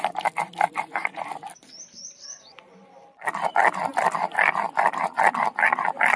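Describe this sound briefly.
Stone roller (nora) rocked back and forth on a sil grinding slab, crushing raw shrimp into a wet paste.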